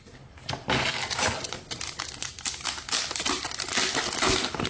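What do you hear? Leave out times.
Foil wrapper of a MetaZoo Native booster pack being torn open and crinkled.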